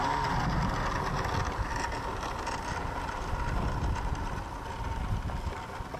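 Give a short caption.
Ken Willard Drake II model airplane's motor whining as the plane taxis away across the tarmac.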